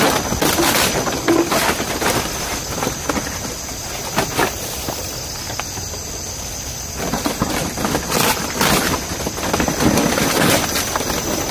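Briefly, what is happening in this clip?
Scattered, irregular knocks and rustles of hand work as a door is fitted to a forest shelter, under a thin steady high hum of insects.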